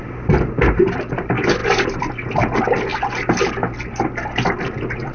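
Stirring and scraping a soft, thick cream mixture in a pot: two knocks about half a second in, then irregular clicks and wet scraping.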